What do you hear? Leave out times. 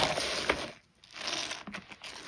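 Soaked, mushy bar soap being lathered into thick foam.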